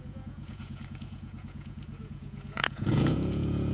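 ATV (quad bike) engine idling with an even pulse; just before three seconds in comes a sharp knock, then the engine revs up and stays loud under throttle while the quad is stuck in deep mud.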